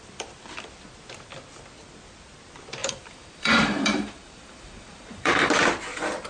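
Metal hand tools clinking and rattling against the engine's fuel line fittings while a line is worked loose. There are a few faint clicks, then two louder metallic rattles about three and a half and five and a half seconds in.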